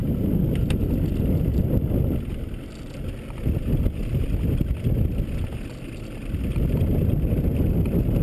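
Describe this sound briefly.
Wind buffeting the microphone on an open boat at sea.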